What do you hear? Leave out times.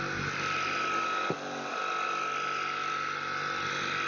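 NEEBo PUPPY T10 Home cordless stick vacuum running, its motor whining steadily as the floor head is pushed over a hard floor, sucking up crumbs and flour.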